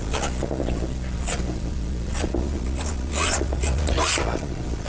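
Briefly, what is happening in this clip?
Palette knife scraping and dabbing oil paint onto a canvas: faint, scattered rubbing strokes over a steady low hum.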